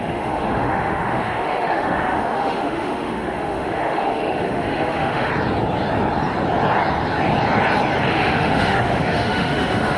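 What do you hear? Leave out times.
Pilatus PC-12 single-engine turboprop on low final approach, its engine and propeller drone growing louder as it comes overhead.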